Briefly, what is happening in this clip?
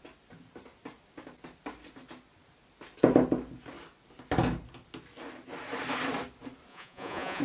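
Knocks and clatters of a small metal part and plastic tubs being handled on a workbench.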